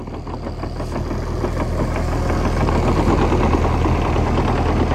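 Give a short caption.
SANY SY50U mini excavator's diesel engine running with a dense, rapid knocking clatter as the machine works its boom and bucket.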